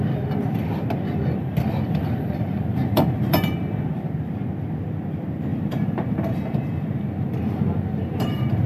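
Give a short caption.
Steady low rushing of gas wok burners, with several sharp clinks of steel utensils against the woks.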